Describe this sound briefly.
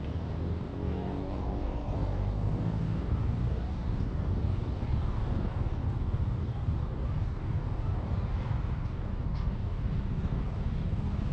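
Road traffic heard from a motorcycle moving slowly behind a truck: engines running steadily.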